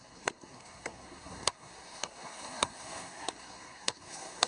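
A hammer taps a small rock nodule about seven times in quick succession, each strike a sharp, light clink, as the nodule is split open to look for an ammonite fossil inside.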